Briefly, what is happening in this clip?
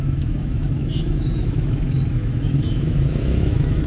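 Steady rumble of busy city street traffic: cars and motorbikes running and passing.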